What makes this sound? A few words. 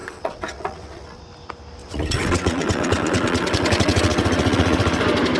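tractor engine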